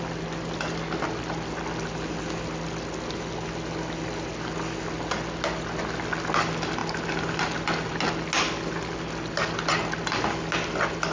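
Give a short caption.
Chicken adobo simmering in its sauce in a frying pan on a gas stove: a steady noise with a low steady hum under it and scattered clicks.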